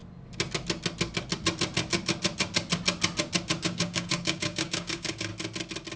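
3D-printed plastic tourbillon escapements of the Aeria Mechanica sculpture ticking fast and evenly, about eight ticks a second, over a low hum from its spring-driven gear train. The ticking starts about half a second in and cuts off suddenly near the end.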